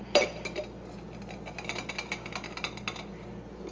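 Soaked water-gel polymer crystals poured from a glass jar into a glass vase: a sharp glass clink about a third of a second in, then a quick run of small clicks and clinks for a couple of seconds as the beads slide in against the glass.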